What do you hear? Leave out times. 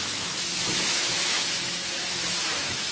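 A steady, loud hiss like escaping steam, with a faint low hum beneath it.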